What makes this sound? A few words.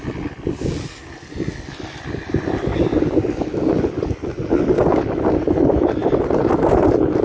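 wind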